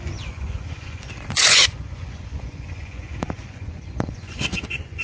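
A camera shutter click, once, about one and a half seconds in, as a phone selfie is taken.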